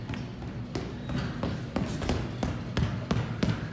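Boxing gloves striking bags, a quick uneven run of sharp punch smacks about two or three a second, the loudest near the end, over the steady background of a gym.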